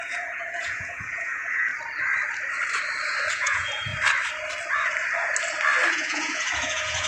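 Crows cawing over outdoor background noise, with a faint steady hum underneath.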